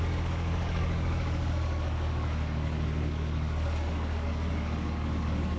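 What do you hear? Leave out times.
UTB 445 tractor's four-cylinder diesel engine running steadily while driving, heard from inside the cab.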